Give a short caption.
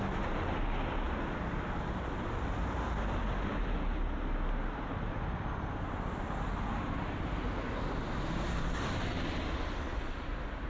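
Road traffic on a city street.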